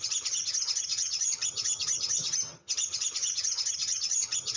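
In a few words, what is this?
sunbird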